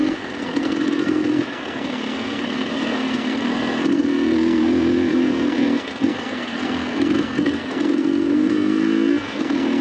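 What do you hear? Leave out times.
2021 KTM 300 XC-W TPI two-stroke dirt bike engine, exhaust through an FMF spark-arrestor muffler, under constantly changing throttle. The revs rise and fall all the time.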